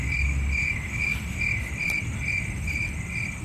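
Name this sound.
cricket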